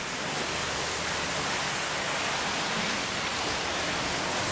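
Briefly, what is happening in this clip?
Large multi-level architectural waterfall switched on at its full setting.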